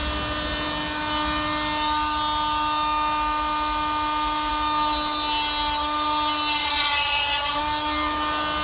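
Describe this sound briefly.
Small cordless grinder running steadily with a high motor whine.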